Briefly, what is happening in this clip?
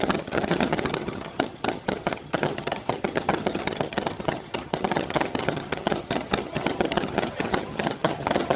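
Large fireworks display.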